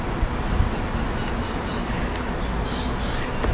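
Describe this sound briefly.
Computer keyboard typing.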